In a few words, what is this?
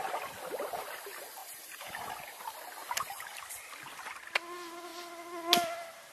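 insect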